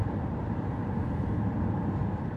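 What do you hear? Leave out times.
Steady rumble of a car driving, engine and tyre noise on the road.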